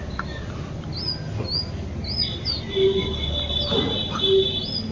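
Small birds chirping: short high chirps repeating about twice a second, with a longer high trill in the middle, over a steady low background rumble.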